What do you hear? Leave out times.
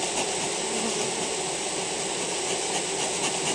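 A large mass of honeybees shaken out of their hive onto a sheet, buzzing steadily.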